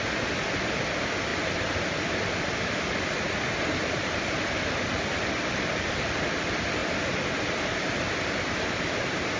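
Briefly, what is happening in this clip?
Heavy rain falling steadily as an even hiss, with no thunderclaps.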